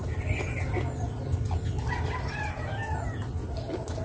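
A chicken calling in the background: a short call early on, then a longer wavering call from about two seconds in, over a steady low rumble.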